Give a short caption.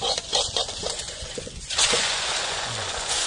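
A flat metal spatula scrapes and taps against a metal kadai as an egg omelette fries.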